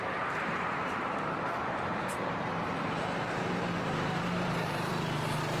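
Steady road traffic noise, with a vehicle's engine hum growing louder in the second half.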